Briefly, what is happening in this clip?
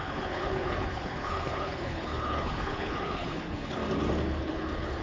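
Forklift engine running and revving up and down as it moves a load.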